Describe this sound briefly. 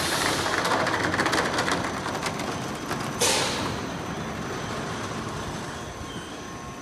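Car wash polish tunnel machinery running: a Peco wrap and top brush combo spinning its cloth brushes against a pickup on the conveyor, a steady rushing noise.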